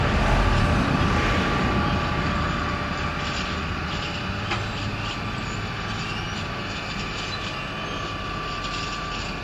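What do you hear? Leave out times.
Wood-Mizer LT40 Super Wide sawmill running while its saw head is lowered from the top of the mast.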